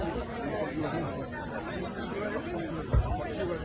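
Overlapping chatter of many people talking at once, no single voice standing out. A short low thump about three seconds in is the loudest sound.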